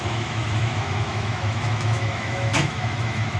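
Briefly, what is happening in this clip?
A steady low hum.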